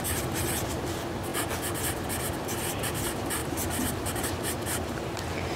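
Pen writing on journal paper: a faint run of short, irregular scratching strokes as a word is written out by hand.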